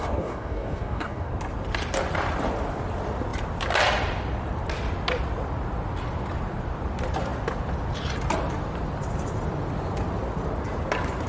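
Skateboards on a stone-paved plaza: wheels rolling and boards clacking and snapping against the ground as skaters do tricks, with one loud board impact about three and a half seconds in. A steady city hum lies underneath.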